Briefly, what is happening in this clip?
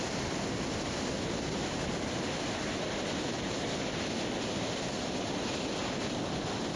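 Ocean surf: waves breaking and washing up the beach, a steady rushing noise without let-up.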